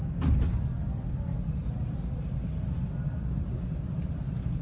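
Steady low hum of a 521-series electric train standing at a station, with two short knocks near the start.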